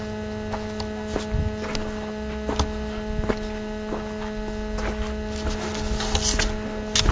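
Steady electrical hum with a few overtones, broken by scattered clicks, with louder rustling handling noise near the end.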